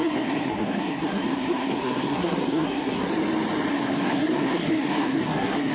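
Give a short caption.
Diesel engine of a log-laden truck running steadily under load while it drives through a river.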